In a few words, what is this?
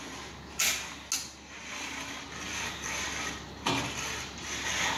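tractor controls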